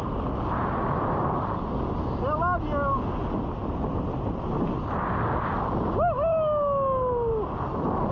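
Wind buffeting the microphone under an open parachute canopy, a loud steady rush. Over it come a few brief falling pitched sounds, and a longer one about six and a half seconds in that rises and then slides slowly down.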